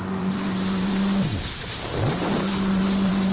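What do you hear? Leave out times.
Jet ski engine under way at speed, its pitch falling away and climbing back several times as the throttle is eased and reopened over the chop. Wind buffets the microphone and spray hisses alongside.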